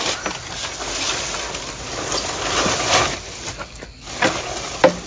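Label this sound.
bamboo knocking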